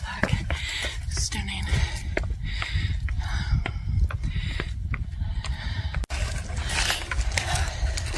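Wind buffeting the phone's microphone in a steady low rumble, with scattered clicks of footsteps on a stony hill path.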